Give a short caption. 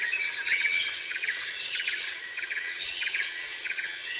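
Birds chirping in short, quickly repeated bursts, over a steady high-pitched insect drone.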